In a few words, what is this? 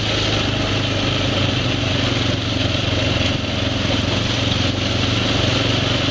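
ATV engine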